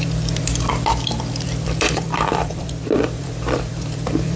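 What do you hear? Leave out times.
A person chewing a mouthful of chalk close to the microphone.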